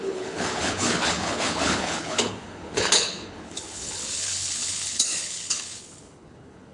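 Kitchen sounds: steel utensils clinking and rattling, a sharp metal clank about three seconds in, then a steady hiss like food sizzling in a pan that stops shortly before the end.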